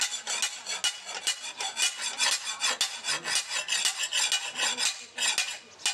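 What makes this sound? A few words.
file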